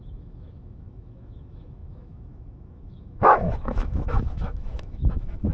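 A dog barking and vocalising in a sudden, quick irregular run of barks starting a little past halfway, as dogs meet and play close together.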